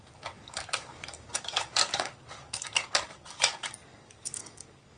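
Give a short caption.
Small metal items being handled: a keyring and chain jingling, and small tools clicking and clinking against one another in scattered bursts.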